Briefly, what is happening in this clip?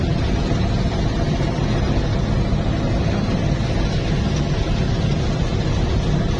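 Combine harvester running under load while cutting and threshing paddy: a steady, loud drone of engine and threshing machinery.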